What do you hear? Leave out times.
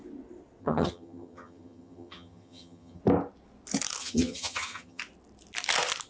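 Plastic piping bag crinkling and rustling in the hands as it is handled around the frozen ice cream, in several bursts, with a couple of sharp knocks in between.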